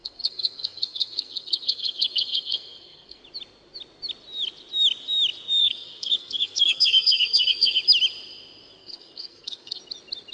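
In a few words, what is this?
songbird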